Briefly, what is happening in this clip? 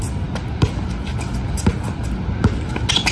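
Basketball being dribbled on an outdoor hard court.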